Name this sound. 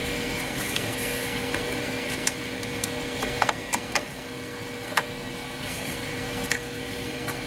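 engine parts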